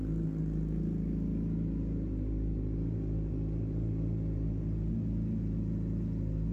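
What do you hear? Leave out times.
Yamaha R6 sport bike's 599 cc inline-four engine idling steadily during a sound test.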